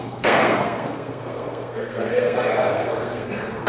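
A pitched baseball smacking into a leather catcher's mitt about half a second in, the sharp pop echoing through a large indoor hall. Near the end comes a second sharp smack of a ball into a glove.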